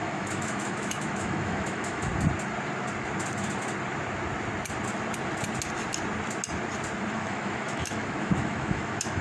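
A steady mechanical hum with scattered light clicks and taps from desoldering work at a CRT TV's flyback transformer pins, where a soldering iron and a spring-loaded desoldering pump are worked against the circuit board.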